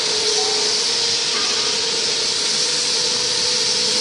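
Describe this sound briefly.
Steady machine hiss with a constant hum from a running shrink-wrapping machine, with a few light clicks and taps.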